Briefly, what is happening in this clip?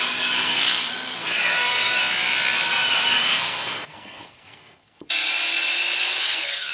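Table saw ripping half-inch Baltic birch plywood.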